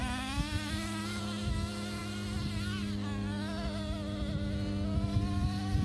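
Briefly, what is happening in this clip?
Traxxas Revo RC truck's small nitro engine running, its high-pitched whine rising and falling again and again as the throttle is worked while it drives through the dirt ruts.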